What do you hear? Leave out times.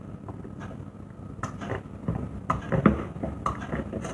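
Pump-spray butter bottle being pressed onto a slice of bread: irregular short spritzes and clicks of the sprayer.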